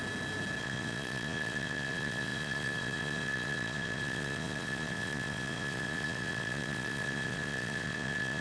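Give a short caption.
Bell 206 helicopter in flight, heard from inside the cabin: the steady high whine of its turbine engine over a constant rush of rotor and engine noise.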